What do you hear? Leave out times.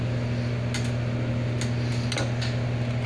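Steady low mechanical hum of a motor-driven machine running, with a few light metallic clicks from a screwdriver working on a small engine's breaker plate.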